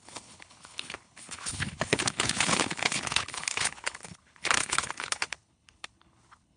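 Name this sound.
chip bag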